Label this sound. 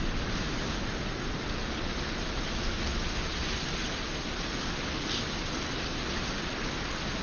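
thunderstorm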